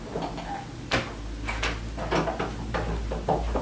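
A door clicks open about a second in, followed by several knocks and footsteps as a person walks into the room, over a low steady hum.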